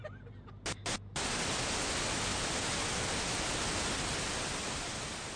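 Television-style white-noise static: two short bursts of hiss, then, about a second in, a loud steady wash of static that eases off slightly near the end.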